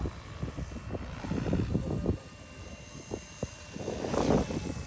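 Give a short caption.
Electric RC helicopter (SAB Goblin RAW 700, 690 mm carbon fibre main rotor blades, Scorpion brushless motor) flying aerobatics. Its rotor blades whoosh and a steady whine holds underneath, and the sound swells and fades several times as it manoeuvres.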